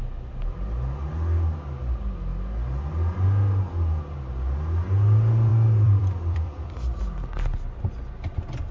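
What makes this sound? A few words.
car engine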